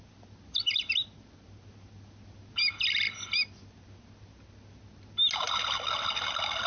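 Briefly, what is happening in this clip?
Recorded birdsong from a night light's nature-sound track: four short bursts of high chirping.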